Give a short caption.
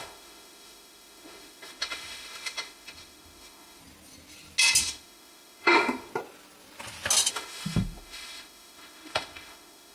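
Eggs being lifted from a pulp egg carton and set one at a time into a wire egg basket.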